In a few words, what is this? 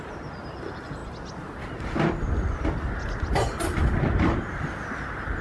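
knocks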